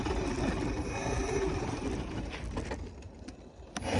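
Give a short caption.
Wind buffeting the microphone and the rumble and rattle of a bike riding fast over a dirt track.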